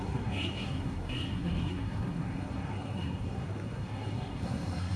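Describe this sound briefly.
Steady low background rumble like distant traffic.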